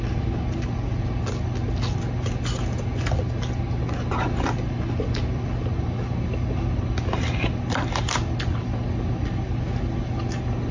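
Close-up eating sounds: someone chewing fried food, with scattered small crunches and clicks and two sharper clicks about seven and a half seconds in, over a steady low hum.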